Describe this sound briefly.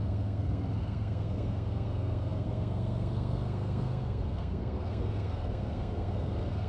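2021 Harley-Davidson Road King's Milwaukee-Eight V-twin running steadily at road speed, a low rumble under a steady rush of wind and road noise.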